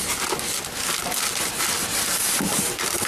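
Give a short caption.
Clear plastic laminating film crinkling and crackling, with many small clicks, as it is worked down over a foam tail surface with a covering iron.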